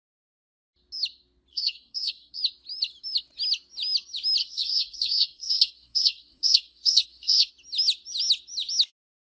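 A young bird chick peeping: a quick, even series of shrill peeps, about two and a half a second, each falling in pitch. It starts about a second in and cuts off abruptly near the end.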